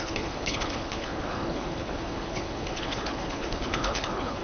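Computer keyboard typing: scattered, faint keystroke clicks in quick runs, over a steady background hiss and faint hum.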